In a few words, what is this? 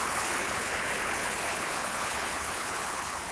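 wind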